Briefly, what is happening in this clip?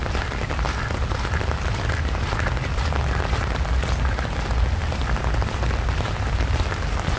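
Steady rain falling on a wet path and street, with wind rumbling on the microphone.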